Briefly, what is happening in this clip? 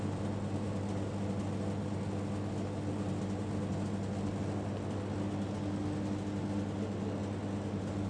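Soft-serve ice cream machine running with a loud, steady motor hum and whir while soft serve is drawn from it.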